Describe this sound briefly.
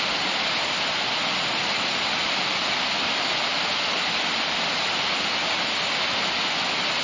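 Steady rush of water pouring over a river cascade.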